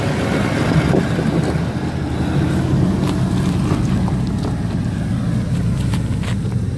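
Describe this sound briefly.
Toyota LandCruiser 76 series 4.5-litre turbo-diesel V8 working at low revs as it crawls over rough off-road tracks, with wind noise on the microphone.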